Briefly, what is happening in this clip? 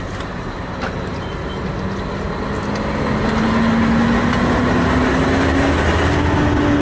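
Roadside traffic rumble.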